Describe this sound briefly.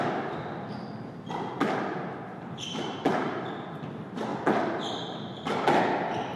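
Squash rally.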